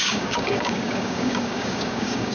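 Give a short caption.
Scratchy rustling and handling noise from a clip-on collar microphone being fitted to a jacket.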